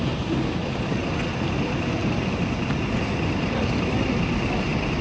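Steady road traffic noise, with vehicle engines running and a red double-decker bus approaching from down the street.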